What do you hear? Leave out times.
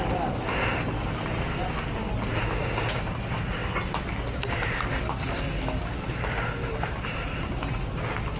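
Store ambience: a steady low hum with faint, indistinct voices and scattered small clicks and knocks.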